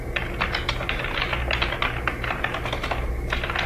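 Typing on a computer keyboard: quick, irregular keystrokes, several a second, over a faint steady low hum.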